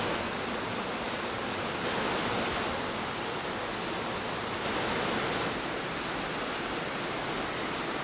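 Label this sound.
waterfall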